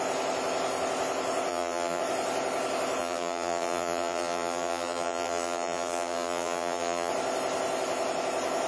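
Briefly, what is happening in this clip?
Air compressor running steadily with a fast, even pulsing, building pressure for the mill's pneumatic power drawbar, which does not yet have enough air.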